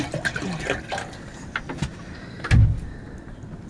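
Water poured from a metal jerrycan into a metal cooking pot, splashing and gurgling during the first second or so. A single heavy thump about three seconds in is the loudest sound.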